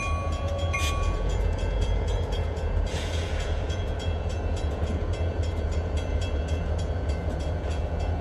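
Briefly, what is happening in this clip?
Diesel freight locomotives running slowly past a grade crossing, their engines a steady low drone.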